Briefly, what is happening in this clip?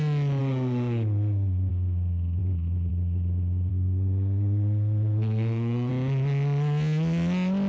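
Honda engine of a Ligier race car on a flying qualifying lap.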